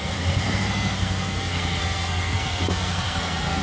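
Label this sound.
SUV engine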